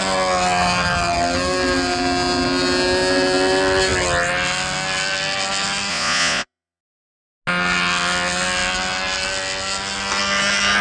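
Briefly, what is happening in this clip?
Control-line stunt model airplane's engine running at flying power as the plane circles and manoeuvres on its lines.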